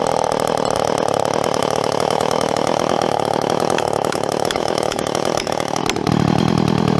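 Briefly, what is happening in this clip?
Gas chainsaw running at high revs while cutting through a thick felled tree trunk, its engine pitch rising and falling as the chain works through the wood.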